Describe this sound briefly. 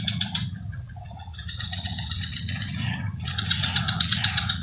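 A faint dusk chorus of insects.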